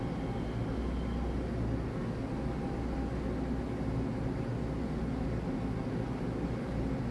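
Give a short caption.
Twelve-car EMU3000 electric express train pulling out of the platform.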